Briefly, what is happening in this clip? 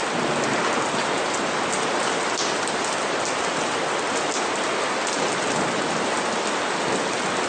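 Gentle rain falling steadily, an even hiss with occasional sharper drop ticks.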